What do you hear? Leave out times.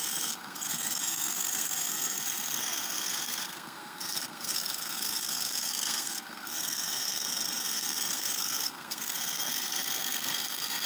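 Wood lathe running while a gouge cuts into a spinning laminated wood blank: a steady rough cutting noise over the motor's hum.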